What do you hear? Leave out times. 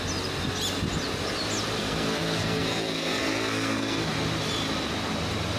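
A car driving past on the street.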